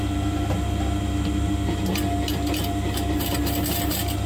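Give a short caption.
Sewing machine stitching fabric.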